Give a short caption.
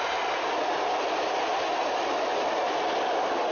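A long freight train of open coal wagons hauled by an ET22 electric locomotive passes close by: a loud, steady rumble and rattle of wagon wheels on the rails.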